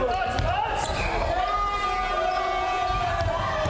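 Basketball being dribbled on a hardwood court floor during play, with voices and a steady held tone behind.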